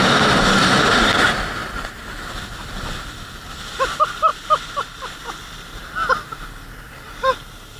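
Jet ski engine running at speed with rushing spray, dropping away sharply about one and a half seconds in. Quieter water sloshing and hissing follow, with a few short high chirps scattered through the second half.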